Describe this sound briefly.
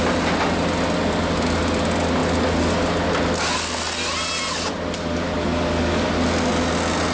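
Forestry harvester's diesel engine running steadily under load while the Log Max harvester head grips trees, with wood cracking and splintering.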